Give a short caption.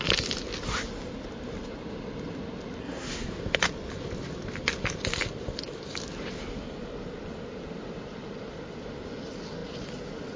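Stones crunching and scraping on river gravel as rocks are picked up and handled.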